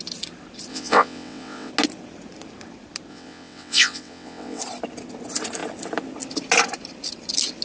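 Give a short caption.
Paper pages of a handmade journal being turned and smoothed.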